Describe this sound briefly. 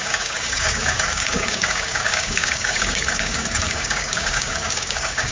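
Heavy thunderstorm downpour: rain pouring steadily.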